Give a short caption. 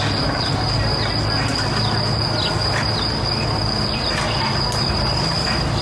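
Swarm of honeybees humming steadily, with a thin steady high tone above the hum and a few faint ticks.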